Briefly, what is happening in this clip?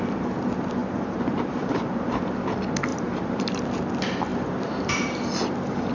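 A person biting into and chewing grilled mackerel teriyaki skewer pieces, with scattered short clicks and mouth smacks, over a steady low room hum.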